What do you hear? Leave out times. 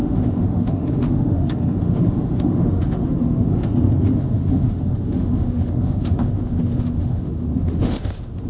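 Car driving on a gravel road, heard from inside the cabin.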